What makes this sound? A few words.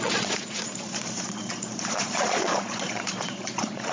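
dog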